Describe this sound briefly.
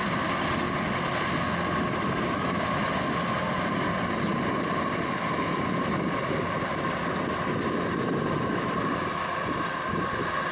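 Kubota DC-93 rice combine harvester running while cutting, a steady diesel drone with a high whine over it, growing gradually fainter as the machine moves away.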